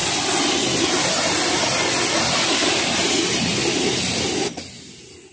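Pressure washer spraying water with its motor running steadily. It stops abruptly near the end for under a second, then starts up again.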